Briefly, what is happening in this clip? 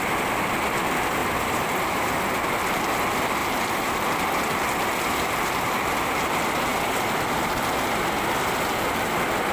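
Heavy monsoon rain falling, a dense steady hiss that swells a little now and then.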